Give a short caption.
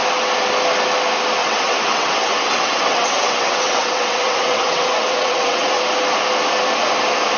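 Steady din of wire and cable factory machinery: an even rushing noise with a steady mid-pitched tone running through it.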